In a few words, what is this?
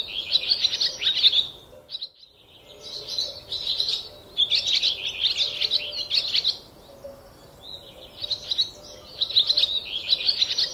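songbird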